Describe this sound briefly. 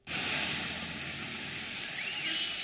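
Heavy rain pouring down, with vehicles passing on wet, flooded roads, heard as a steady hiss.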